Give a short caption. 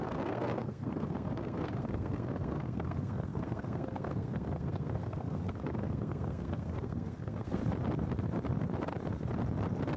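Wind rushing over the microphone of a moving motorcycle, with the bike's engine and tyre noise underneath.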